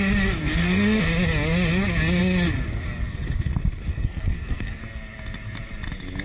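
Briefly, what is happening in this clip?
KTM 85 SX two-stroke dirt bike engine being ridden hard, heard close from the rider's chest: the revs climb and drop again and again as it accelerates, shifts and backs off, with three long loud stretches of hard acceleration.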